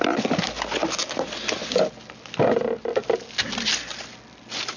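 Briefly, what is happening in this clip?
Hands opening a cardboard box and pulling out bubble wrap: an irregular run of crinkles, rustles and small clicks, with short pauses.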